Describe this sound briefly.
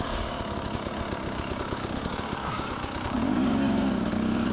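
Motorcycle engine running under way, its pitch rising and falling as the throttle is opened and rolled off.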